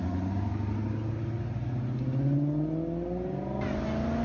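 Sports car engine accelerating, its pitch rising steadily over about four seconds.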